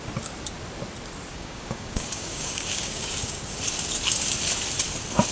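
A bull elk moving through dry grass and weeds: a soft rustling and crackling that grows louder a little over one and a half seconds in, with a few sharp ticks, over the steady hiss of a trail camera's microphone.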